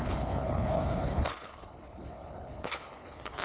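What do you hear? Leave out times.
Consumer artillery-shell firework.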